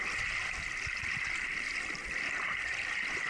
Val Rosandra. Underwater - Val Rosandra.
Underwater recording of the river Rosandra.